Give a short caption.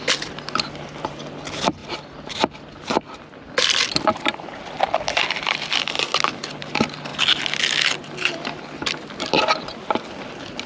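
Fingers tearing the core and seeds out of a raw red bell pepper, crisp crackling and crunching of the flesh.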